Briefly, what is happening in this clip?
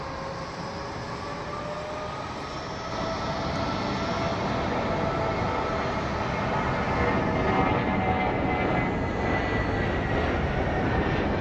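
Airbus A320-232's twin IAE V2500 turbofans at takeoff power through the takeoff roll and climb-out.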